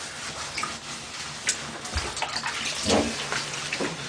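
Light water splashing and a washcloth rubbing on a baby in a shallow bath, with a few small clicks and drips. A brief voice sound about three seconds in.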